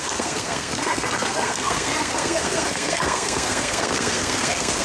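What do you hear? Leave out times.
Heavy rain pouring onto wet paving, a dense, steady wash of falling water.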